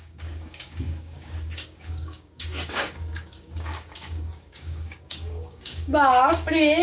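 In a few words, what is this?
voice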